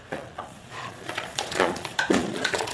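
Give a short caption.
Footsteps crunching and scraping over rubble and litter on a debris-strewn floor, an irregular run of steps.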